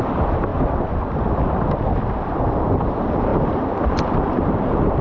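Loud, steady rushing and rumbling of whitewater on the Bhote Koshi river, with a single faint tick about three and a half seconds in.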